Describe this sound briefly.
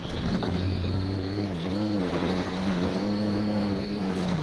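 The electric motors and propellers of an X550AIOP multirotor, heard from its onboard camera while it flies. The drone's pitch rises and falls with throttle, and a thin high motor whine sits on top.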